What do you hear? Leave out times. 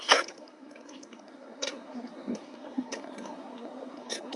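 Cordless drill driving a screw through a flexible solar panel's mounting hole into the roof.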